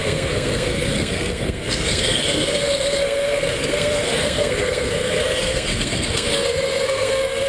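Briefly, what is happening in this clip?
Electric go-kart's motor whining while driving at speed, its pitch wavering up and down as the kart speeds up and slows, over a loud, rough rush of tyre and chassis noise.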